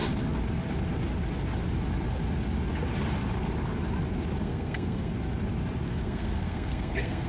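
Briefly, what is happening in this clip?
Loud, steady low rumble of a Boeing 777-300ER's engines and landing gear heard inside the passenger cabin as the airliner rolls down the runway after touchdown, with a few short clicks and rattles.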